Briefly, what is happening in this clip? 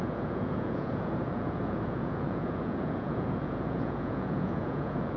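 Chicago 'L' elevated rapid-transit train noise.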